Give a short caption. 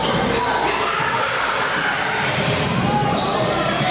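Basketball game in an echoing gym: a ball bouncing on the hardwood court amid a steady hubbub of indistinct players' and spectators' voices.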